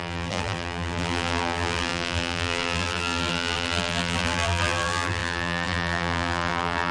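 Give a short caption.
Cruiser motorcycle V-twin engines (a Honda VT1300CX and a Yamaha DragStar).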